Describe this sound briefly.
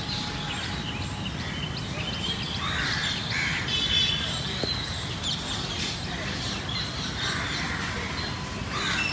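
Crows cawing now and then and other birds chirping, over a steady low rumble of outdoor background noise.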